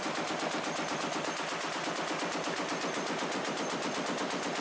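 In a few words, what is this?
machine gun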